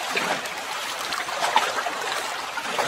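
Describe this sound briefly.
Lake water trickling gently, a steady even wash with no single events standing out.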